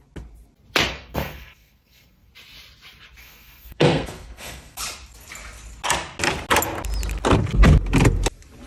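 Rapid string of short handling sounds: taps, clicks and thuds with door-like slams, sparse and faint at first, then denser and louder from about halfway, with heavy low thumps near the end.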